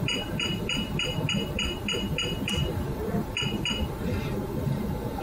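Control-panel key beeps of a Richmar Winner EVO CM4 ultrasound and electrotherapy unit: a run of about eight short, high beeps, about three a second, as the ultrasound intensity is stepped up from zero, then a click, two more beeps and one last beep near the end. The beeps are faint.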